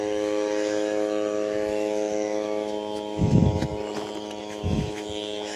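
Steady motor hum at a constant pitch, with two brief low rumbles about three and four and a half seconds in.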